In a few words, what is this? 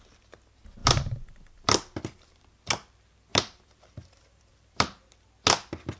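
slime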